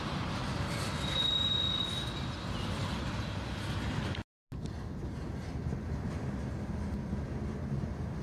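Freight cars rolling past at close range: a steady rumble of wheels on rail, with a thin, high wheel squeal starting about half a second in and lasting about a second and a half. The sound cuts out for a moment midway, then the rumble resumes.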